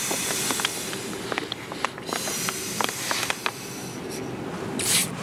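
Breath being blown through the valve of an inflatable ultralight camping pillow in long exhales, with the pillow's fabric crinkling and clicking. The blowing fades about two seconds in, comes back more weakly for a moment, and a brief sharp hiss follows near the end.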